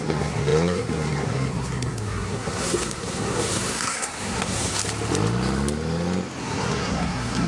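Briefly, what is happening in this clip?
Diesel pickup truck's engine revving up and down again and again as it spins its wheels through a mud hole, flinging mud. Scattered sharp clicks and crackles run over it.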